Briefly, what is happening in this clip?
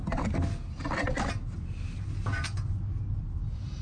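Handling noise from hands, parts and tools: scattered knocks, clicks and rubs in small clusters.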